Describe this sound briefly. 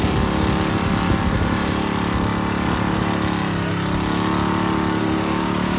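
Mega truck's engine running under load as it grinds slowly through deep mud, its revs rising and falling.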